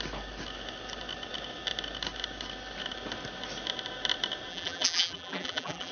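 Newborn puppies suckling at their mother: faint, scattered wet clicks and smacks over a steady low hiss, with one sharper click about five seconds in.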